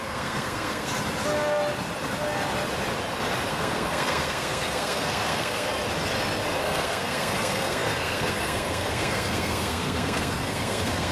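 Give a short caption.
Diesel freight locomotive's air horn sounding a chord.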